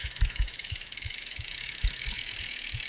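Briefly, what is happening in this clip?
Mountain bike rolling over a gravel road and dirt trail: a steady hiss of tyres on loose stones, with irregular knocks and rattles from the bike over bumps.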